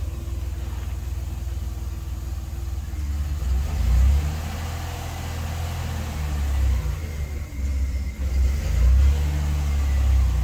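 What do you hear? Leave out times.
Inside the cabin of a 1990 Dodge Grand Caravan with its 3.3-litre V6 driving along at low speed: a heavy low rumble that swells and fades, with the engine note rising and falling several times as it pulls away.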